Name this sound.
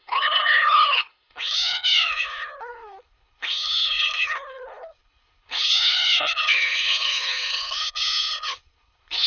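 cat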